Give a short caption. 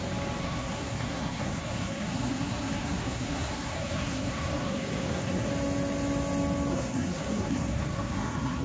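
Street sweeper working close up: a steady rush of engine and vacuum fan with a few faint steady whining tones, as its side gutter broom spins against the curb sweeping up milled asphalt grit.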